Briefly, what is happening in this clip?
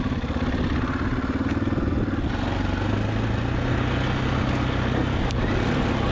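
Husqvarna dirt bike engine running as the bike rides a rough trail.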